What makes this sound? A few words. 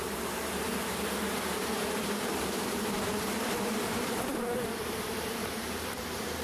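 honey bees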